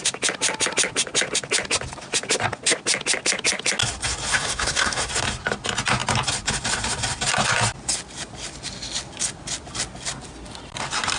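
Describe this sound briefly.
Small metal drill-gearbox parts clicking as they are handled and pulled apart.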